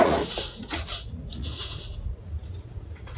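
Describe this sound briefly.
Small electric motor of an MN86KS 1/12-scale RC crawler whining up and falling back in pitch with short throttle blips as it drives through mud.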